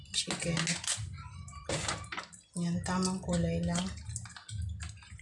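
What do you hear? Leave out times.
Hands squishing and rubbing a raw whole chicken wet with soy sauce marinade in a plastic tub, in short wet squelches.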